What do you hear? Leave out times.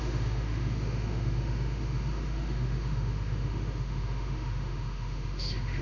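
Diesel truck engine running at low speed, heard from inside the cab as a steady low drone while the truck crawls across a yard.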